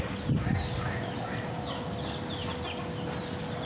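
Birds chirping with many short, falling calls over a steady outdoor background hum, with two short dull thumps about half a second in.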